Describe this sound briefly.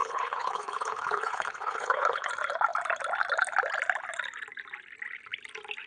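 Water poured in a steady stream into a large glass jar, the pitch of the filling sound rising as the jar fills.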